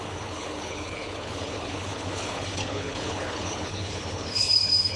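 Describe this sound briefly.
Diesel locomotive idling with a steady low hum while it is coupled to the coaches.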